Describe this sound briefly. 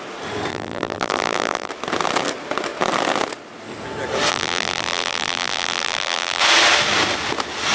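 Fireworks display: a run of sharp bangs and crackles.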